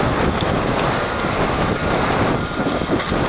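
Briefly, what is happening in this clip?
Wind buffeting the microphone of a camera on a moving bicycle: a loud, uneven rush of noise heaviest in the low end.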